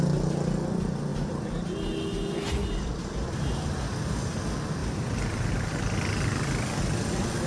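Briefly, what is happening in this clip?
Street ambience: a steady wash of road traffic noise with voices in the background and a few short tones scattered through it.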